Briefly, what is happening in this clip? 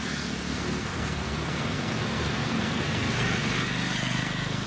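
Steady road traffic noise on a city street: vehicle engines and tyres running continuously with a low rumble underneath.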